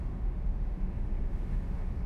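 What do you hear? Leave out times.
Car driving along a road, heard from inside: a steady low rumble of engine and tyre noise.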